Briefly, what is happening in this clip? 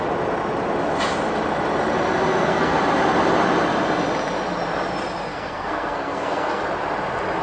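Motor vehicles running near the microphone.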